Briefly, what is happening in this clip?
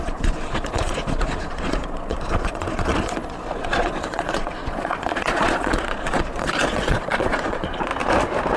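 Cardboard toy box being opened by hand: the inner tray slides out of its sleeve with scattered taps, scrapes and the crinkle of plastic wrapping.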